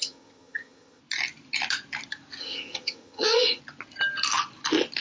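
Chewing and crunching of Takis, rolled corn tortilla chips, in short irregular crunches that start about a second in. A brief vocal sound comes about halfway through.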